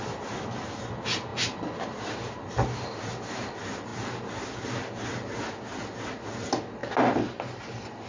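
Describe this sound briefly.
Wooden rolling pin rolling out soft dough on a floured wooden board, a low rubbing with a few light knocks.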